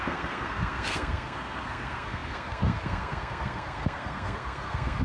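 Wind buffeting a handheld phone microphone, a low rumble, with a brief rustle about half a second in and a few soft low thumps about two and a half, three and a half and four and a half seconds in.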